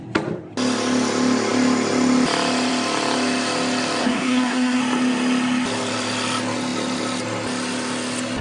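Scroll saw running with a steady hum, its fine reciprocating blade cutting through a thick wooden board; it comes in loudly about half a second in.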